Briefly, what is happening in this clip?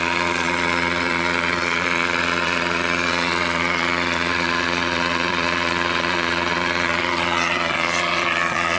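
A steady engine running with an even hum, under the hissing roar of the preheating burner that heats a thermit-weld mould on the rail gap.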